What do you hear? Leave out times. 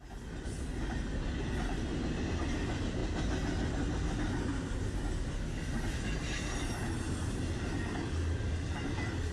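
Freight train cars rolling past close by.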